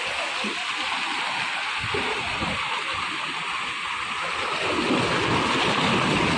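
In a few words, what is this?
sea waves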